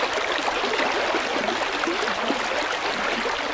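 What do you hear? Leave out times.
Waterfall's rushing water: a steady, even splashing hiss with no pauses or changes.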